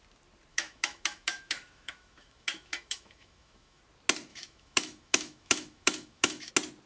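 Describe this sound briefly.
A small hammer tapping a chisel into a copper plate, raising the teeth of a hand-made Japanese grater (oroshigane) one at a time.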